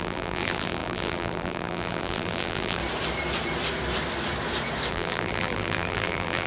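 A bundle of fresh leaves shaken and swept over a person's head in an Amazonian limpieza (shamanic cleansing), rustling in a fast, even rhythm of several swishes a second.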